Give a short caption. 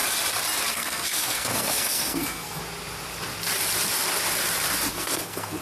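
Black plastic garbage bag rustling and crinkling as trash is stuffed into it, with a dense run of clatters, knocks and crackles from debris being handled and dropped in. A faint steady low hum runs underneath.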